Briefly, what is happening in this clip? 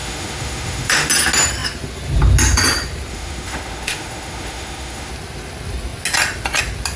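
Metal kitchen utensils clinking and knocking against a wok and other metal, in short clusters of sharp clicks.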